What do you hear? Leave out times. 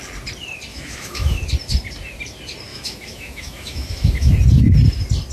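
Small songbirds chirping and singing throughout, short high chirps again and again. Several low rumbles on the microphone come and go.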